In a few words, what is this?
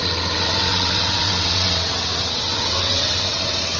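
combine harvester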